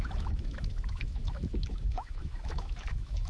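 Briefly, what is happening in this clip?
A canoe being paddled on choppy lake water, heard from a camera mounted on the canoe.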